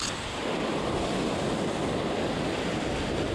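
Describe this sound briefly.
Wind buffeting the microphone over surf washing against the rock ledges, a steady low rumbling noise.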